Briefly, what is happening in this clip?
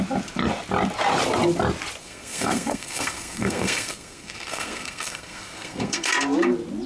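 A cow milked by hand into a metal pail.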